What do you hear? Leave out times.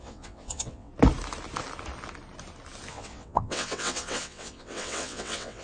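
Clothes in clear plastic packaging bags rustling and crinkling as they are handled inside a cardboard shipping box.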